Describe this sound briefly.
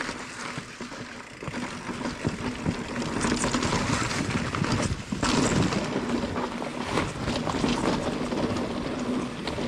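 Mountain bike ridden down a rough trail: tyres rolling over stones and roots.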